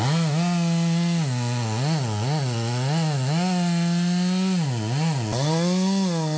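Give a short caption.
Stihl chainsaw cutting wood: the engine runs steadily.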